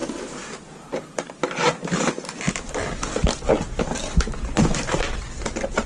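Cardboard box insert handled and shifted while a knife cuts the ties holding the RC truck's wheels: irregular rustling and crinkling with sharp snaps and knocks, loudest from about three and a half to five seconds in.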